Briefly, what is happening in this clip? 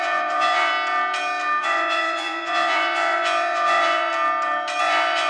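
Church bells pealing.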